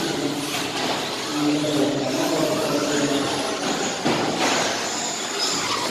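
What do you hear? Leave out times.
Radio-controlled 2wd short course trucks racing, their motors whining up and down in pitch as they accelerate and brake around the track.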